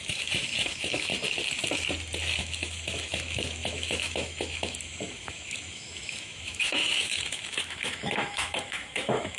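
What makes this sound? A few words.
hornet comb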